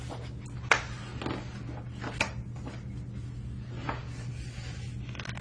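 Pages of a hardcover picture book being turned and handled: a few short paper rustles and taps, the sharpest about half a second in and again about two seconds in, over a faint steady low hum.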